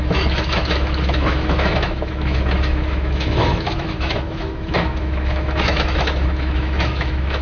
11.10.2008 11:00
planierraupe zerkleinert steine zwischen den gleisen
construction set, caterpillar crunching flagging between tracks.
Berlin, 11 October 2008, 11:00